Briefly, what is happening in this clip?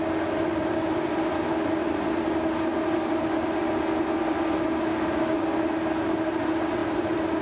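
Ferry MV Salish Eagle's onboard machinery running in a loud, steady drone with a constant hum of several steady tones, heard from the deck as the vessel moves.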